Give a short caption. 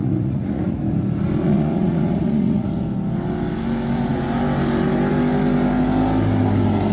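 Dirt-track hobby stock race cars running laps in a race, several engines' tones overlapping and rising and falling as they go around the oval.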